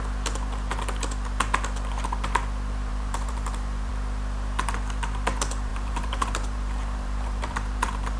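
Typing on a computer keyboard: irregular runs of key clicks with a lull in the middle, over a steady low electrical hum.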